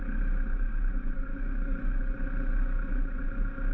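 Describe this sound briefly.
Motorcycle engines rumbling, heard from a rider's camera moving at parade pace in a group of motorcycles, with wind noise on the microphone.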